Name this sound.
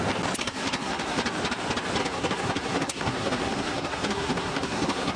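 tractor engine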